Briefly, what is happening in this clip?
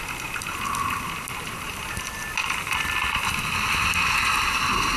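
Scuba regulator breathing underwater.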